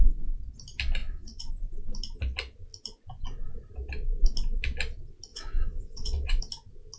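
Irregular clicking of a computer mouse and keyboard keys, with low thumps under the clicks.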